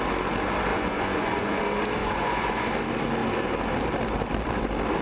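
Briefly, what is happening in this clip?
Dirt-track sport modified race car engine running hard under racing load, heard from inside the cockpit. It is loud and steady, with its pitch wavering a little as the throttle is worked through the turns, mixed with a dense rush of track and wind noise.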